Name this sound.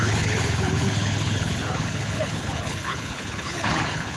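tractor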